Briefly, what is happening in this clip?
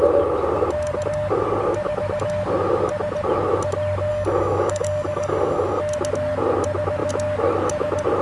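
Mission RGO One transceiver's receiver hiss carrying a steady CW tone.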